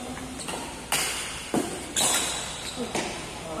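Badminton rackets striking a shuttlecock during a rally: four sharp hits with a short echo, the loudest about a second and about two seconds in.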